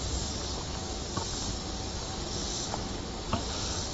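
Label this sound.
insects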